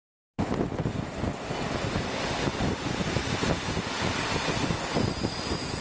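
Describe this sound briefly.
Train running along the rails, heard from on board: a steady rumble of wheels and motor.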